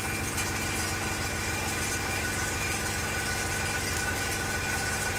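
Airbrush compressor running with a steady, even hum.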